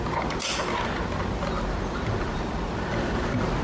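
An RJ45 Ethernet plug pushed into the Internet port of a Linksys Atlas 6 mesh router, with one sharp click about half a second in as it seats, then a few faint handling ticks over a low hum.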